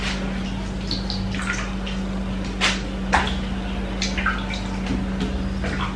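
Scattered light clicks, drips and small splashes of hands peeling boiled cocoyam and dipping into a bowl of water, over a steady low hum. The two sharpest clicks come about two and a half seconds in, half a second apart.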